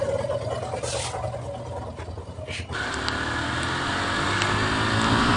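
Motorcycle engine running at idle; about three seconds in the sound changes abruptly to the bike under way, its engine pitch slowly rising as it accelerates over a steady hiss.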